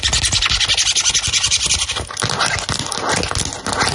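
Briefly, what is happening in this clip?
Long acrylic fingernails tapping fast and scratching on phone cases: rapid trains of clicks in bursts separated by short pauses.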